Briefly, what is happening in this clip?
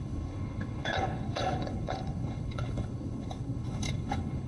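Light metallic clinks and clicks as a chrome bullet cap and aluminum wheel collar are handled and seated in the center hole of a steel wheel.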